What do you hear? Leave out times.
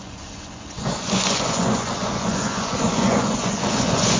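An aerosol can of WD-40 Specialist cutting oil spraying onto burning magnesium swarf, and the flames flaring up loudly with the oil feeding the fire.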